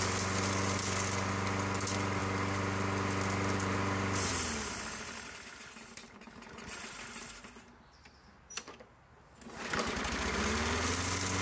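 Kohler single-cylinder four-stroke engine on a Toro Recycler push mower, started on its newly repaired recoil pull cord. It runs steadily for about four seconds, then winds down and stops. About ten seconds in it starts again, revs up, runs briefly and starts to wind down: the new pull cord starts the mower.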